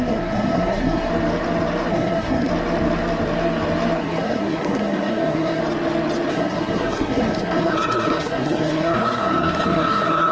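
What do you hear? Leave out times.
Metal lathe spinning up and running steadily while a half-inch reamer is fed into a bronze distributor gear's bore, a steady mechanical whine of motor and gearing.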